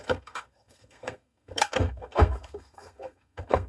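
Irregular knocks and clatter of an induction cooker's glass top and plastic casing being handled and set in place, loudest about one and a half seconds in.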